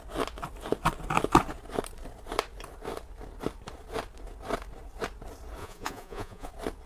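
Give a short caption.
A person biting and chewing frosty white ice close to the microphone.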